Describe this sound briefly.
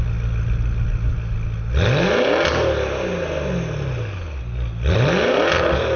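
Maserati Levante GTS twin-turbo V8 through a Fi Exhaust valvetronic catback with sport downpipes.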